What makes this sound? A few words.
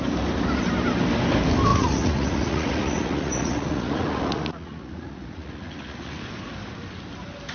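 roller coaster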